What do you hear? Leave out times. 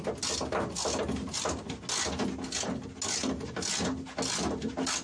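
Hand ratchet wrench clicking in quick, repeated strokes as a bolt on a suspension brace bar's mount is run down.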